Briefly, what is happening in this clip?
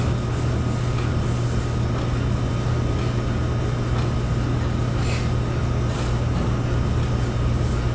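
Steady low hum with a faint hiss behind it; nothing else sounds.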